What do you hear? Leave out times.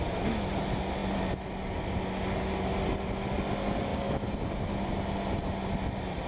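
A Suzuki Bandit 600's air/oil-cooled inline-four running at a steady cruise, its note shifting only slightly a few times. Wind rushes over the microphone throughout.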